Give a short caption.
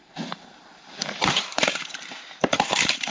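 Hatchet splitting firewood.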